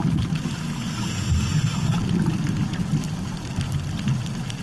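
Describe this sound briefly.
A scuba diver's regulator breathing, heard underwater through a GoPro's waterproof housing.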